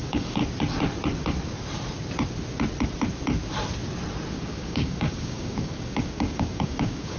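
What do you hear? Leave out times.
Apple Pencil tip tapping on an iPad's glass screen during short shading strokes.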